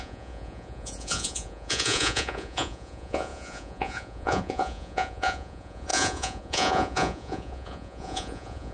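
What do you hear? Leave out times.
Metal tongs scraping and knocking against a skillet and a stockpot as pasta in cream sauce is scraped from one into the other.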